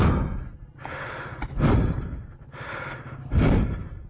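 A person panting hard, out of breath from exertion: a loud gusty breath about every second and a half to two seconds, with softer breaths between.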